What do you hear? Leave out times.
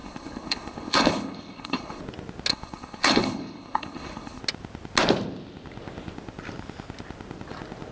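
Smith & Wesson M&P15 AR-15 rifle firing 55-grain V-Max rounds in slow, aimed semi-automatic fire.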